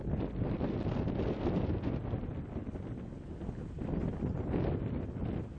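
Wind buffeting the microphone in uneven gusts, a low rumbling rush that swells and eases over the seconds.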